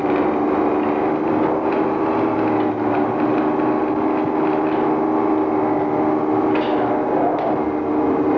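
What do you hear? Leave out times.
A steady hum made of several held pitches starts abruptly and runs on evenly, with faint scattered clicks.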